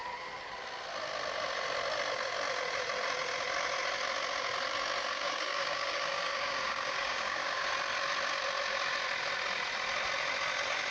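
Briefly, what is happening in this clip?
Electric drive motor and gearbox of an RC model 6x6 trial truck whining as it crawls through sand and rocks, the pitch rising and falling with the throttle and cutting out briefly a few times.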